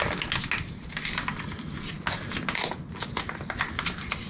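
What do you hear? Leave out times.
Plastic quart bottle of gear oil being squeezed by hand as oil is squirted into a motorcycle's primary chaincase.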